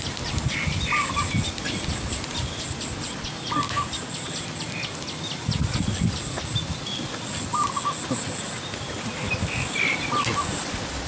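Outdoor ambience of birds and insects: a short two-note bird call repeats every few seconds over a fast, high insect chirring. A few low thumps come about five and a half seconds in, and two sharp clicks come near the end.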